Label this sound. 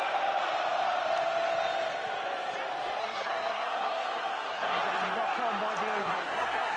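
crowd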